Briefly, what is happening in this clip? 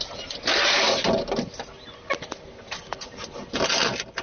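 Irregular clicks, knocks and scrapes of hand work on a pocket sliding door's frame, with a few louder scraping bursts.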